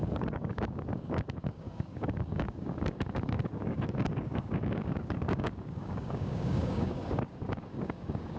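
Motorcycle taxi riding along a dirt road, heard from on the bike: engine running with wind on the microphone and many short knocks and rattles.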